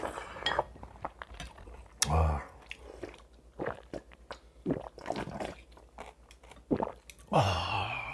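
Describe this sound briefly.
Close-up eating sounds: wet chewing and smacking of rice and mussels in hot broth, with loud slurps of broth and short clicks of a spoon and chopsticks against a ceramic bowl.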